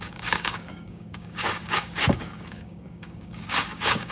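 Chef's knife slicing thin shreds off a raw cabbage head held over a bowl: a series of short, crisp crunching cuts in small runs, with a pause near the middle.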